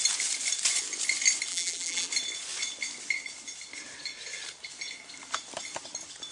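Small metal bells jingling and clinking in an irregular jangle, loudest at first and growing quieter.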